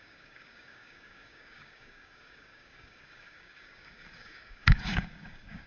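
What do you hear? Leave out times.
River current rushing steadily past an inflatable raft.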